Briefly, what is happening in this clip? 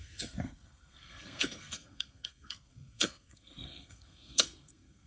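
Pumpkin seed shells being cracked open with the fingers.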